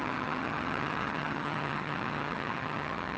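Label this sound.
siren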